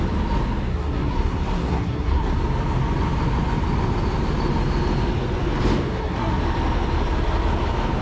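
A large diesel flatbed truck's engine running close by as it moves slowly through the street, a steady low sound, with a single short click about five and a half seconds in.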